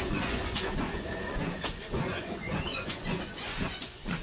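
Steam tank locomotive rolling slowly past on the adjacent track: a low rumble with irregular knocks and clicks from its wheels on the rail joints.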